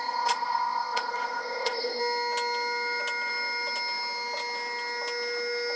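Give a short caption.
Electric-hydraulic power unit of a two-post car lift running as it raises a vehicle.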